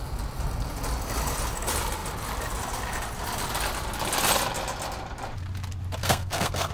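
Wire shopping cart rolling over asphalt, its wheels and basket rattling steadily, followed near the end by a few sharp clicks and knocks.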